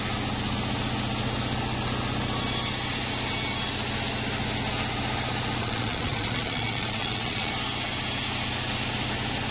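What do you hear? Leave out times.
Large band sawmill running steadily, its blade ripping wadang timber into planks, over the constant low hum of the saw's drive.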